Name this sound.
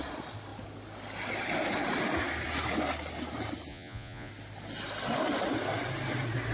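ocean waves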